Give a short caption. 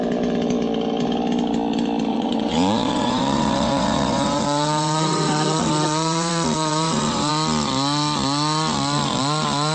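Gasoline chainsaw idling.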